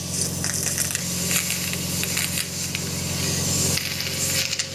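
Medical ear suction: a metal suction cannula drawing debris out of an inflamed ear canal (otitis externa), a steady hiss broken by many small crackles and slurps, over a steady low hum.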